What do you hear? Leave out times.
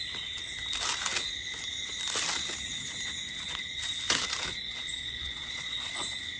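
Dry coconut spathe being split and torn into strips by hand.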